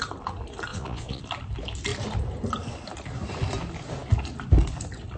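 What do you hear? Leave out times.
Crispy fried chicken being eaten: irregular crunchy bites and chewing, with brief crackles scattered throughout.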